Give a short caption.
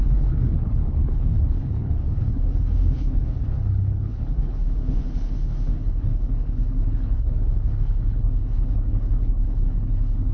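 A car being driven.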